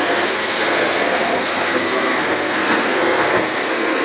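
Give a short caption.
Bosch BGC05AAA1 bagless vacuum cleaner running steadily, its floor nozzle being pushed over a pile carpet.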